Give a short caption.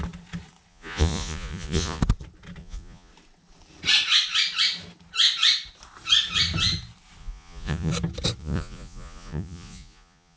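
A white mouse caught in a savannah monitor's jaws squealing in distress.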